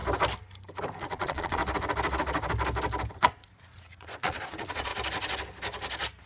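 Sandpaper rubbed quickly back and forth around the edge of a drilled hole in a hollow plastic barrel, in three bouts of fast scratching strokes with a short click between the second and third. The edge is being smoothed so that the tap's washer seals watertight.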